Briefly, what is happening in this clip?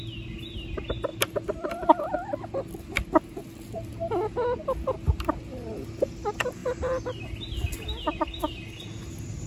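Chickens clucking softly in short scattered calls, with sharp clicks here and there.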